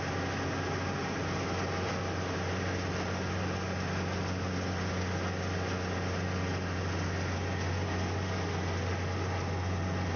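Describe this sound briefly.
Kubota DC-70 Plus combine harvester running steadily while cutting rice: a constant diesel engine drone together with the cutter and threshing machinery, heard close up from the operator's seat.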